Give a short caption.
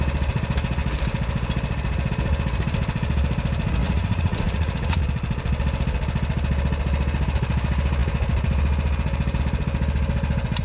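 Walk-behind tractor (motoblock) engine running steadily at idle.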